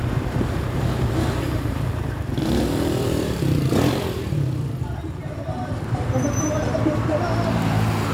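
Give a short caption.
A motor vehicle's engine running as it drives along a street, its pitch shifting with speed, over steady road and wind noise.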